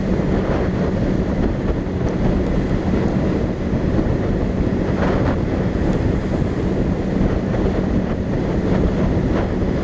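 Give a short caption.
Motorcycle engine running at a steady cruise under heavy wind noise on the microphone.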